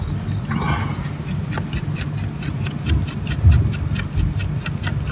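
Ratchet wrench clicking in a quick, even run, about six or seven clicks a second, starting about a second in, as an 8 mm deep socket unscrews a diesel engine's glow plug.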